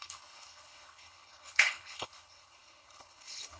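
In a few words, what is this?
slurping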